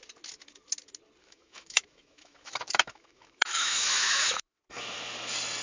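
Knocks and clicks of a wooden board being handled, then a table saw running with a loud steady rush that cuts off abruptly, followed after a short gap by the saw running again with a low hum.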